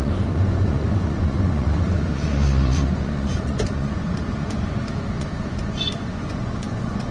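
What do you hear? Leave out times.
Car engine and tyre road noise heard from inside the cabin while driving, a steady low rumble.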